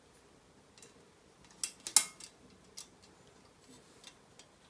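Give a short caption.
Small scattered clicks and taps of thin aluminium model-airplane parts and small metal screws being handled and fitted together.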